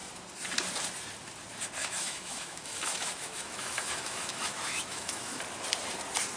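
Irregular rustling and crackling of padded horse leg boots being strapped on by hand, with straw bedding crunching underneath.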